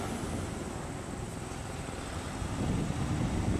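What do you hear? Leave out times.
Road traffic.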